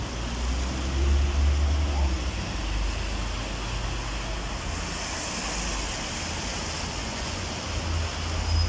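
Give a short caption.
Wind buffeting the microphone, a low rumble that swells and fades in gusts over a steady hiss of street noise.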